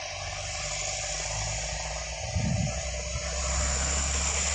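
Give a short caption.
Trucks driving past.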